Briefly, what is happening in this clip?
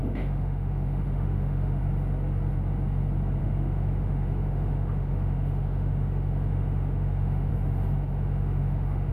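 Bus engine idling while the bus stands still, a steady low hum heard from inside the passenger cabin.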